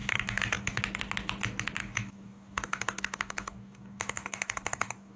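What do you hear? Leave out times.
Fast typing on a JRIS 65 mechanical keyboard fitted with Akko Cream V3 Pro switches.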